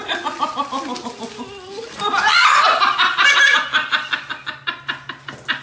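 A person laughing: a falling run of giggles, then a loud burst of laughter about one and a half seconds in that breaks into quick, even pulses and trails off near the end.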